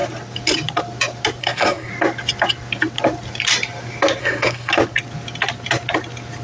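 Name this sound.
plastic parts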